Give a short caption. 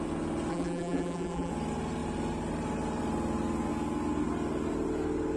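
Tractor engine running steadily under heavy load as it pulls four trailers loaded with soil.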